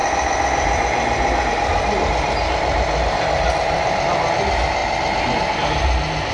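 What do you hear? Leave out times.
Radio-controlled Mercedes-Benz Arocs model tipper truck driving slowly, with a steady engine-like running sound.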